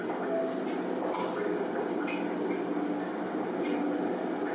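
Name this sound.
chopsticks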